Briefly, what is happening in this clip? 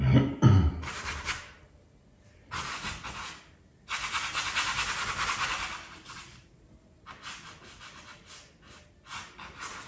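Flat bristle paintbrush scrubbing dark oil paint onto a stretched canvas.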